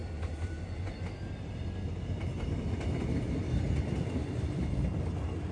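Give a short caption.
Korail diesel locomotive 7516 hauling a passenger train past at close range.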